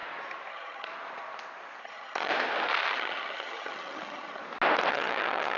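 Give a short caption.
Fireworks and firecrackers going off.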